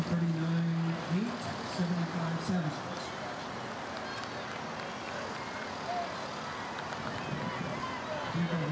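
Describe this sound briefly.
Steady outdoor background noise with no clear source.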